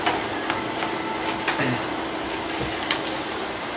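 A few faint, irregular clicks and light taps over a steady low hum and hiss.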